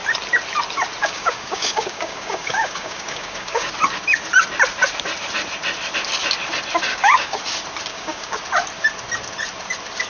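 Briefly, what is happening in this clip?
Newborn puppies squeaking and whimpering in quick, high-pitched squeals.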